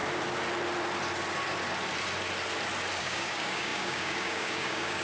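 Large industrial wood chipper running: a loud, steady mechanical noise with a low hum underneath.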